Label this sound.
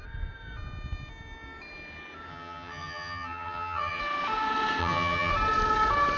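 siren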